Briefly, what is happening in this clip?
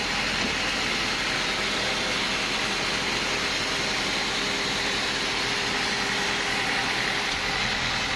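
Band sawmill running steadily, its band blade spinning with an even hiss.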